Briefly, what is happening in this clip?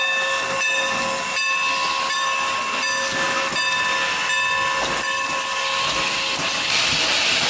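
Steam locomotive standing with steam up: a steady high whine and a continuous hiss of steam.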